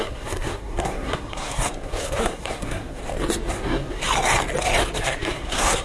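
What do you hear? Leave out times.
Close-miked crunching of soft white freezer frost ice being bitten and chewed, a dense run of crisp crackling crunches.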